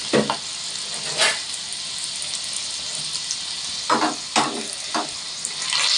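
Hot oil sizzling in a small tadka pan as garlic, dried red chillies, cumin, mustard seeds and asafoetida fry for tempering dal, with a spoon scraping and tapping the pan several times as it stirs. The sizzle swells near the end.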